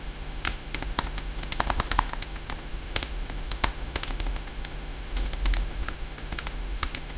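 Typing on a computer keyboard: an uneven run of quick key clicks as a line of code is typed.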